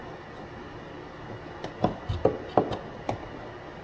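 Light clicks and knocks of hand work with small tools and hardware: about five short taps in quick succession starting about two seconds in, after a quiet stretch.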